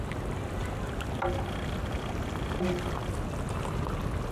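Large pot of fish curry simmering with a steady liquid bubbling hiss, broken by two short, sharp clinks, the louder about a second in and a second one about a second and a half later.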